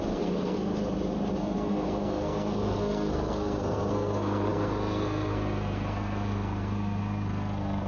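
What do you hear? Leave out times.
Sondors Fold X electric bike riding along a road: a steady low motor hum over tyre and wind noise.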